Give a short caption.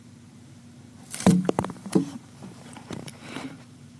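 Handling noise.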